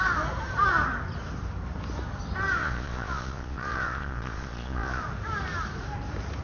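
Crows cawing repeatedly, short harsh calls in groups of two or three, over a low steady background rumble.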